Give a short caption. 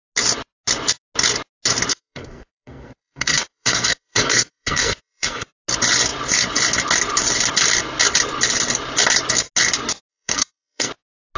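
Electric arc welding on a car's exhaust pipe at the flex joint.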